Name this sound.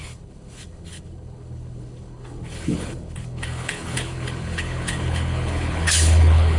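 plastic parts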